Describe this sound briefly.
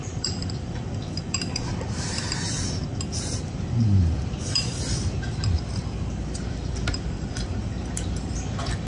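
Chopsticks tapping and scraping against a ceramic rice bowl as a man eats from it, in scattered light clicks over a steady low room hum.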